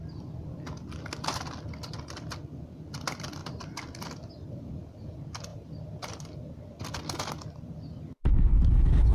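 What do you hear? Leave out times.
Plastic carrier bag crinkling and rustling in irregular crackles.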